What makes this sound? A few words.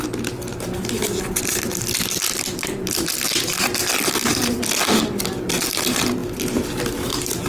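foil wrapper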